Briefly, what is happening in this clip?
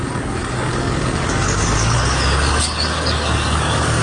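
Large Fendt tractor's diesel engine running as it drives.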